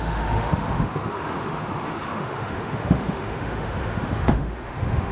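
A car running close by with outdoor street noise, a steady low rumble, broken by a few short sharp clicks, the strongest near the end.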